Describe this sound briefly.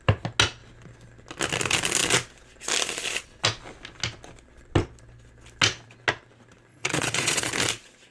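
Tarot cards being shuffled by hand close to the microphone.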